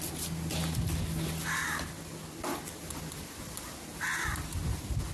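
Ballpoint pen writing on paper: faint scratching with small clicks of the pen, over a low steady hum. Two short calls sound in the background, about one and a half seconds in and again about four seconds in.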